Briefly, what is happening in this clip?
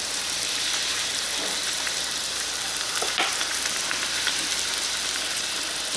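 Mushrooms and liquid sizzling and simmering in a miniature aluminium wok over a small gas flame.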